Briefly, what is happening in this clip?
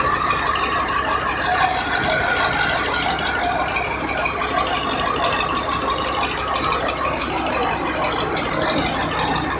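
Mobile crane engine running steadily while it holds the steel gantry beam, under indistinct voices of workers. One sharp knock late on.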